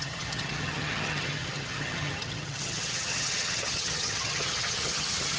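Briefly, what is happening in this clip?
Chopped onions and tomatoes sizzling in hot oil in a metal pan, stirred with a steel spoon that scrapes and clicks against the pan.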